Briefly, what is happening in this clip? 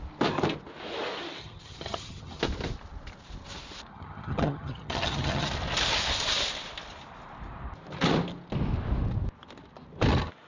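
Clunks and bangs of a Ford F-150 pickup's tailgate being opened and gear being loaded, and a shopping cart rattling over asphalt.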